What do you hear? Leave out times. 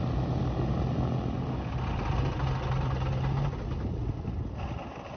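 Cessna 404 Titan's twin turbocharged Lycoming piston engines and propellers during landing: a loud steady drone.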